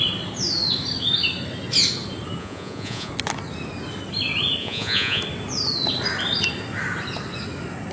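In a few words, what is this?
bird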